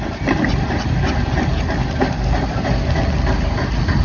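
Fowler Showman's steam traction engine running as it drives slowly past, with scattered knocks and clanks over a low rumble.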